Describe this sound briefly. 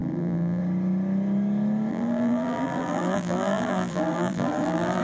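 Audi-engined dragster holding a steady engine note.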